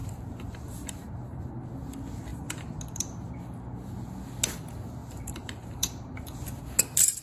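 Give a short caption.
Pliers clicking, clinking and scraping against the metal hub and retaining clip of a furnace inducer motor's fan wheel. A few sharp clicks are scattered through.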